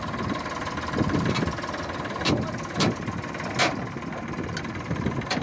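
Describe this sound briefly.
Massey Ferguson 241 DI tractor's three-cylinder diesel engine running steadily as the tractor is driven.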